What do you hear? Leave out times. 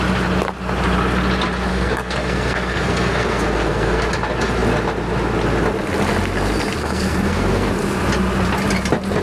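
Tata backhoe loader's diesel engine running under load, its revs rising and falling as the front bucket pushes soil and rocks. Scattered sharp knocks of stones come through over the engine.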